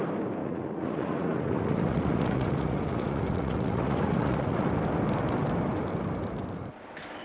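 Bombing explosions: a dense, continuous rumble with crackling over it from about one and a half seconds in, dropping away about six and a half seconds in.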